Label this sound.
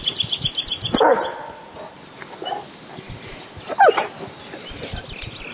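dog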